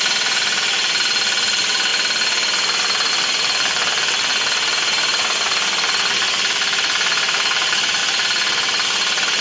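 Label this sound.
impact wrench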